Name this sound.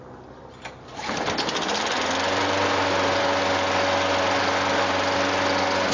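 lawn mower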